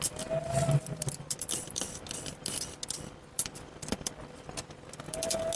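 Scattered clicks, taps and light clatter of hands and tools handling a robot vacuum's plastic casing and parts, with a short squeak about a second in and another near the end.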